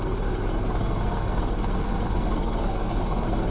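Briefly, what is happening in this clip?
Zetor 7011 tractor's four-cylinder diesel engine idling steadily, with a few sharp metallic clicks as the trailer's hitch and cable connections are handled.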